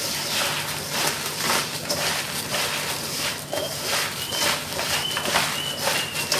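Chopped garlic chives being tossed and gently squeezed by hand in a stainless steel bowl: soft, irregular rustling and squishing of the oily leaves against plastic gloves and the bowl.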